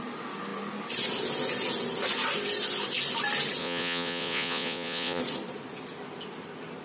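Kitchen tap running water onto a plate being rinsed in a stainless steel sink, with splashing. The water starts suddenly about a second in and stops about four and a half seconds later, just after a sharp knock.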